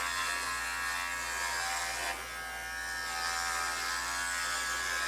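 Cordless pet grooming clippers running steadily as they shave through a dog's thick coat, with a slight dip in level about two and a half seconds in.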